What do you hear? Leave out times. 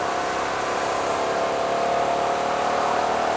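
Hyosung GT125R's 125cc V-twin engine running on the move.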